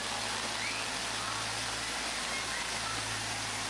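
Heavy monsoon rain pouring onto a flooded street, with rushing floodwater: a loud, steady hiss.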